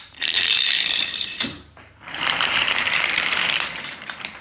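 Toy train and its cars rolling along wooden toy railway track, the wheels rattling and clicking over the track. The rattling comes in two stretches of about a second and a half each, with a short pause between.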